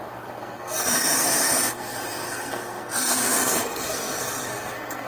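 Gaboon viper hissing twice. Each hiss is a loud, breathy rush of air; the first lasts about a second and the second is a little shorter.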